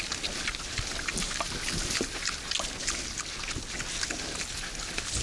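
Several wild boars feeding at a bait spot: irregular short clicks and crunches as they chew and root in the ground, the sharpest a little under three seconds in.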